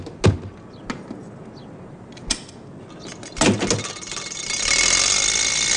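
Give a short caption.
Scattered clicks and knocks.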